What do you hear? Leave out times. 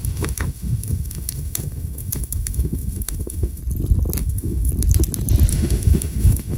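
Wood fire burning in a small folding titanium stove: a low rumble of flame with sharp crackles and pops.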